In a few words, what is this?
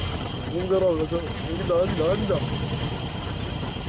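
car engine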